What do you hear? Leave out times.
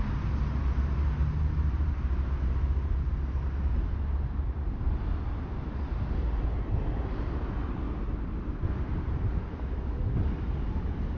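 Road traffic running along a city street.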